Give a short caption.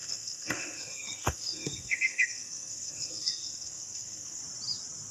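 A steady, high-pitched chorus of insects, cricket- or cicada-like, with scattered short bird chirps over it and a few faint clicks.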